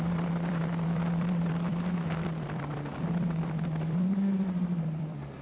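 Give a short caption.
A classic Formula Ford's 1600 cc Ford Kent four-cylinder engine racing, heard from the cockpit.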